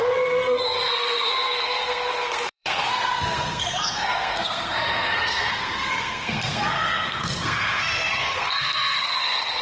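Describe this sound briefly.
Indoor volleyball match sounds: the ball being hit and bouncing on the hardwood floor, with players and spectators calling out and cheering, echoing around the gymnasium.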